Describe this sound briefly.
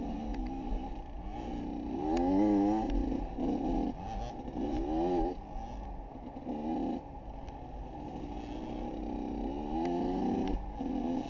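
A vehicle engine revving up and down again and again.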